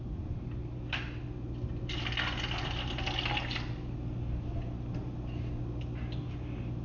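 Nutrient solution poured into a hydroponic container, about a second and a half of pouring starting nearly two seconds in, after a short click.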